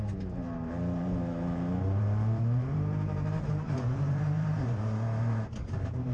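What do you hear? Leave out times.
Opel Corsa Rally4's turbocharged three-cylinder engine heard from inside the cabin, revving hard and shifting up and down through its gears again and again.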